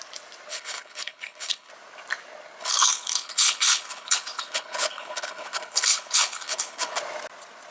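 Close-up eating sounds of a boiled Cajun shrimp: lighter clicks of shell being peeled, then loud crunchy bites and chewing about three seconds in and again about six seconds in.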